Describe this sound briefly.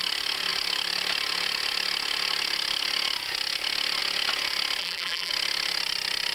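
Engine of a two-man power auger running steadily while the auger bores into the ground.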